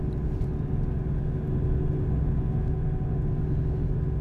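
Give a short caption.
Passenger train running along the line, heard from inside the carriage: a loud, steady low rumble from the wheels and running gear with a constant hum.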